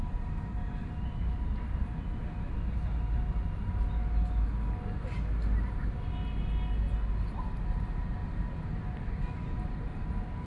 Sitting in the park, Traffic Sound, child's voice
Binaural recordings
Neihu District, Taipei City, Taiwan, 15 March 2014